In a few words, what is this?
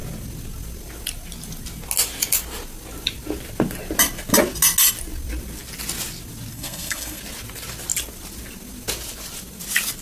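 cutlery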